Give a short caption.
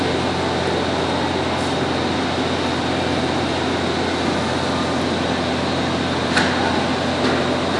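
Small brass valve parts and snap-ring pliers being handled on a workbench: a few sharp metal clicks and light knocks as pieces are picked up and set down.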